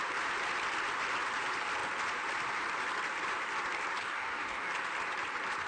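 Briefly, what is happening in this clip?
Audience applauding, steady for most of its length.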